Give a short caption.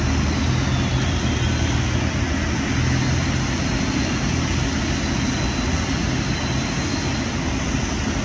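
Arc welding on a large flanged steel pipe, a steady, unbroken noise with a faint high whine wavering over it.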